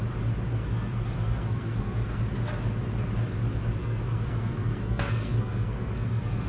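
Two metallic clinks of tools or parts being handled on top of a Farmall Super C engine, a faint one nearly three seconds in and a louder one about five seconds in, over a steady low hum.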